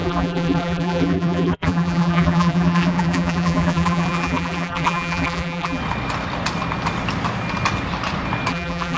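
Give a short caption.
Hooves of a pair of carriage horses clip-clopping at a steady walk on an asphalt road as they pull a horse-drawn carriage, over a steady low hum of city traffic.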